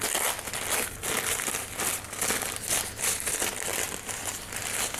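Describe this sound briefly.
Sheets of packing paper crinkling and rustling in quick, irregular handfuls as a paper-wrapped plant is unwrapped by hand.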